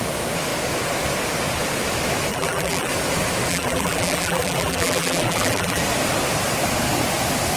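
Fast rocky stream rushing steadily down small waterfalls into a churning pool.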